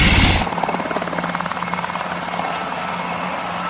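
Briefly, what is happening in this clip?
KUH-1 Surion twin-turboshaft helicopter running with its rotors turning: a steady low hum with a high turbine whine.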